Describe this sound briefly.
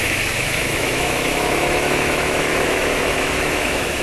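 Motor scooter riding along at a steady speed: a low, even engine hum with road and wind noise.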